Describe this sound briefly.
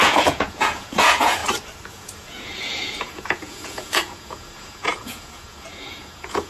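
Handling noise from wiring being worked into a steam iron's plastic base: irregular plastic clicks and rustling, with a few sharp clicks standing out.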